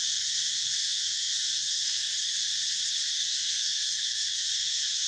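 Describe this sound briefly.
A loud, steady insect chorus: a dense high-pitched buzz that holds unchanged throughout.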